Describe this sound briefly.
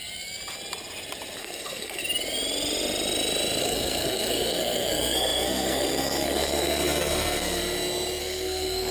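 HK 450 Pro electric RC helicopter spooling up.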